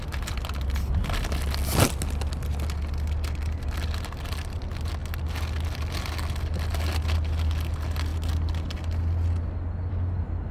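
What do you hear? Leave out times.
Paper food wrapper crinkling and crunchy chewing, in scattered small crackles and clicks.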